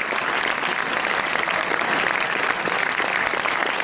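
Audience applauding, steady and dense clapping from a large crowd.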